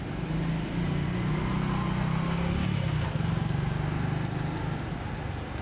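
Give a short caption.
City street traffic noise.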